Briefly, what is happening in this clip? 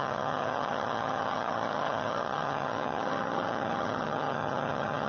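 Briggs & Stratton Intek 17 hp riding-mower engine starting at once and settling into a loud, steady run on its freshly reset governor.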